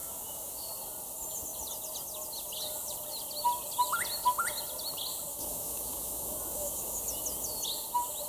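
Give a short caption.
Several wild birds calling.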